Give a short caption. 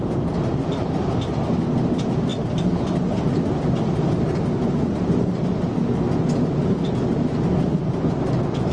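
Cab noise of an SNCF Z 5300 electric multiple unit running at speed: a steady rumble of wheels on rail, with a few sharp clicks and rattles scattered through it.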